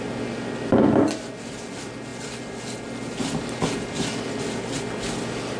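Sliced apples being tipped from a glass bowl into a stoneware pie dish, with a loud clatter about a second in, then quieter shuffling and light knocks as a hand spreads the slices in the dish.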